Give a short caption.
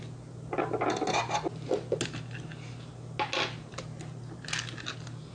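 Small clicks, taps and rattles of a laptop motherboard being worked loose and lifted out of its chassis by hand.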